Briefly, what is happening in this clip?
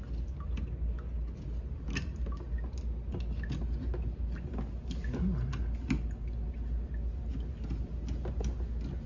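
Scattered light clicks and taps from hands working a metal two-valve hose splitter on a mop-sink faucet spout, over a steady low hum.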